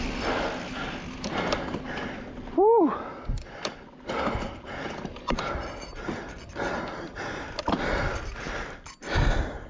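A mountain-bike rider breathing hard after the ride, with clicks and knocks as the helmet camera is handled. About two and a half seconds in comes a brief pitched sound that rises and then falls, and there is a dull thump near the end.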